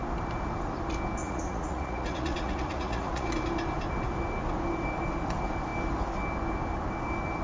Sound effects > Other mechanisms, engines, machines
The noisy hydraulics of a wheelie bin lorry
hydraulics, whellie, lorry, bin, shrill, whine